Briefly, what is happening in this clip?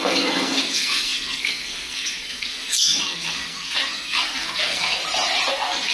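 Water from a running tap pouring over a baby monkey and splashing into a plastic bathtub, with a steady hiss and irregular splashes.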